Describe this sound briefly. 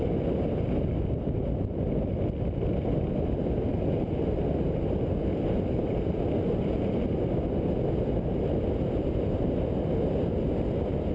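Steady, loud wind rush and rumble on a skier's body-worn camera microphone during a fast run down a groomed piste, muffled with little treble, with the skis' scrape on the snow mixed in.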